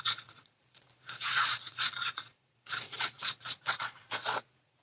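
Rapid scraping strokes of a stir stick in a small cup of paint, mixing in glitter, in three bursts of about four strokes a second that stop shortly before the end.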